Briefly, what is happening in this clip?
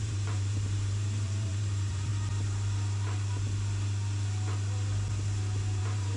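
Shoe finishing machine running with a loud, steady electric-motor hum as a leather sole is worked against its spinning wheel.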